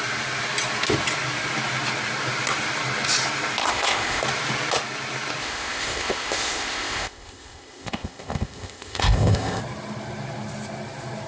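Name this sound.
water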